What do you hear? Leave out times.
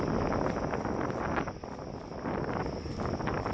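Wind buffeting the microphone of a rider moving along on a Onewheel electric board.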